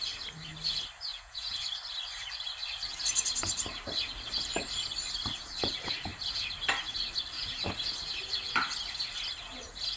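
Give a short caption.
Small birds chirping continuously in the background, with scattered light clicks and taps from ingredients being added and flour being mixed by hand in a glass bowl.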